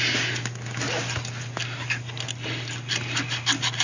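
Braided fuel hose being worked by hand over a barbed fitting, with rubbing and scattered small clicks from the hose and a plastic clip, and a short breathy rush near the start. A steady low hum runs underneath.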